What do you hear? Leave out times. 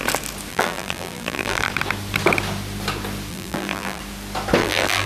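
Handling noise from a handheld camera being carried through a room: irregular clicks, taps and rustles.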